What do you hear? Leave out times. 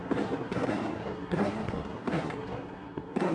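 Fireworks finale: a dense, unbroken barrage of aerial shells bursting in rapid succession.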